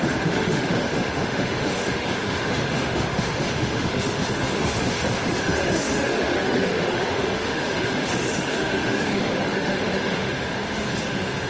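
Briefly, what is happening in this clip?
Freight train of open gondola wagons rolling past at close range: a steady rumble and clatter of wheels on the rails, with a faint high ringing tone held through it.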